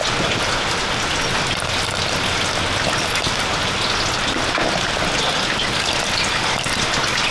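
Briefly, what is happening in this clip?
Shallots sizzling in ghee in a clay pot over a wood fire, with a wooden spoon stirring now and then.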